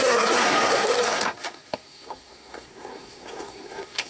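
5/16-inch end mill on a vertical milling machine taking a roughing cut in a deep blind pocket in an aluminium vise casting: a loud steady cutting noise with a slightly falling tone, which stops abruptly about one and a half seconds in. Only faint scattered ticks follow.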